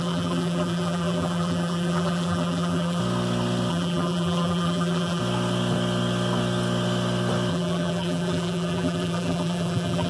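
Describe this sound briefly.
Aquarium pump humming steadily at a low, even mains-frequency pitch.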